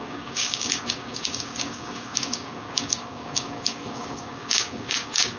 CRT Screen Static Sparks
Me rubbing my hand on a medium-sized, powered-on CRT television, producing static-electricity sparks.
Noise-reduced. Trimmed to remove dead air and unusable audio. Notch filtered at 15660Hz to remove the CRT whine, then high-pass filtered (48dB) at 100Hz to remove handling noise (additional HPF'ing may be possible, depending on which part you end up using).
Recorded with handheld ZOOM H1 several inches/centimeters away from the screen.
electric, electrical, electricity, quiet, small, spark, sparks